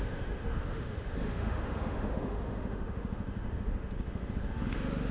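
Motorcycle engine running at low road speed, a steady low-pitched pulsing.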